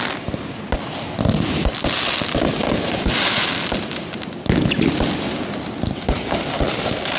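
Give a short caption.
A continuous fireworks barrage.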